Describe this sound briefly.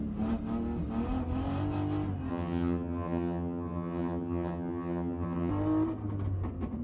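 Drift car engine running hard, its pitch swinging up and down with the throttle.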